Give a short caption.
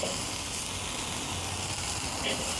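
Sauce-coated chicken drumsticks sizzling on a hot charcoal grill grate.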